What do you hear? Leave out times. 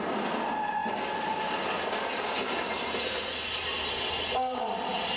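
Opening soundtrack of a drink-driving film: a loud, steady rushing noise, as of a vehicle coming down a road at night.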